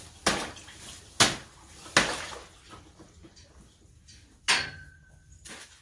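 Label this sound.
knocking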